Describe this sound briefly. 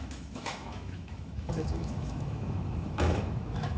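Metal kitchenware being handled: a pot lid and spoon scraping and knocking against a stainless-steel sink and pot.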